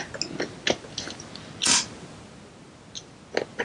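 Small handheld lighter clicking as it is struck and worked against the seam to melt the cut end of the waxed polyester thread, with one loud sharp click about two seconds in, amid light ticks of handling.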